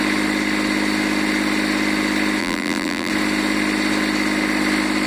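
A Jacobsen LF100 mower's 22 hp Kubota diesel engine running at a steady speed, with no change in pitch or level.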